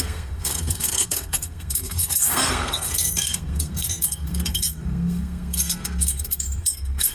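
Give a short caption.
Wrench and metal parts clinking and rattling against the engine, over a steady low hum.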